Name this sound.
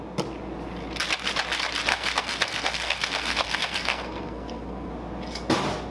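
cocktail shaker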